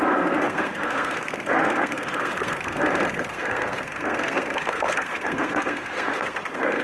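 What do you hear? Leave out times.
Mountain bike rolling along a dirt forest trail: a steady rough crunch of tyres on the sandy ground, with scattered small knocks and rattles from the bike over bumps.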